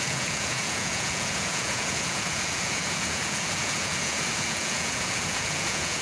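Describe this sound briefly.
Steady hiss of water splashing from fountain aerators spraying across a fishing pond, over a low rumble.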